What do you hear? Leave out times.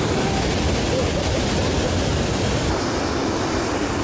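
Niagara River water rushing through rapids toward the falls: a steady, unbroken rush of noise.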